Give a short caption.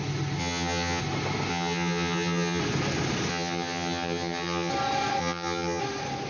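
GE CC206 diesel-electric locomotive hauling a passenger train toward and past the listener.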